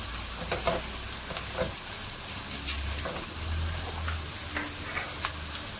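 Onions, green chillies and spices frying in oil in a nonstick wok with a steady sizzle. A wooden spatula scrapes and clicks against the pan about once a second as the masala is stirred.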